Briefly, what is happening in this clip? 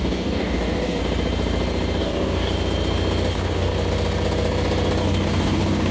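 Maytag Bravos XL top-load washing machine in its high-speed spin.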